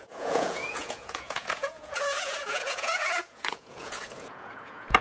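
Skateboard sounds on a concrete skatepark: wheels rolling and scattered clacks and knocks of the board, with a heavy thump near the end.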